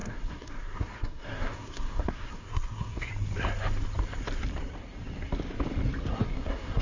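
Mountain bike clattering down a rough rocky trail: tyres rumbling over rocks and roots, with frequent knocks and rattles from the chain, suspension and frame. A steady low hum runs through the first five seconds.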